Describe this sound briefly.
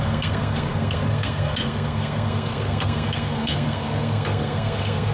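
Metal utensils clinking and knocking against cookware in sharp, irregular strikes, over a steady low hum like an idling engine.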